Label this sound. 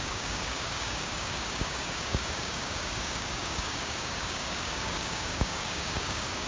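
hiss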